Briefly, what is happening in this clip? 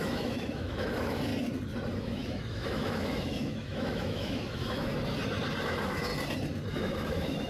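Empty double-stack intermodal well cars of a freight train rolling past at speed: a steady loud rumble of steel wheels on rail, broken by repeated clacks as the wheels go by.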